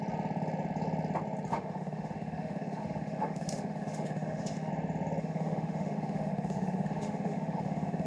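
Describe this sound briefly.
Small Honda four-stroke petrol engine on a sugarcane juice machine running steadily, driving the crushing rollers while a stick of sugarcane is pressed. A few light clicks sound over the hum.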